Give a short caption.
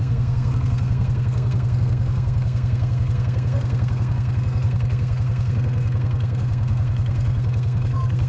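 An engine running steadily throughout, a loud low drone with a fast, even pulse.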